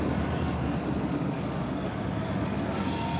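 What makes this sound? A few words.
diesel locomotive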